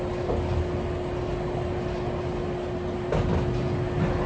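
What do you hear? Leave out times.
Hankai Tramway 701-type tram heard from the cab: a steady electrical hum on one pitch over a low rumble, with scattered clicks and knocks.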